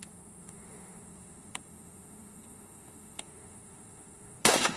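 An AR-15 carbine fires about four and a half seconds in: a sharp, loud crack that rings off for about half a second. It is a shot at 7 yards to set a baseline zero.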